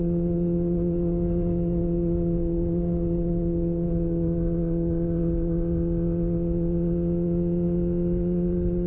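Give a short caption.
Kawasaki ZX-25R's 250 cc inline-four running through a DX Generation GPR exhaust with the dB killer removed, cruising at a steady engine speed.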